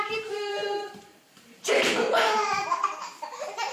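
A baby's high-pitched, drawn-out babbling for about a second, then a short pause. Loud voices start abruptly about one and a half seconds in.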